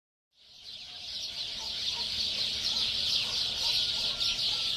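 A dense chorus of birds chirping, fading in over the first second or so and then holding steady.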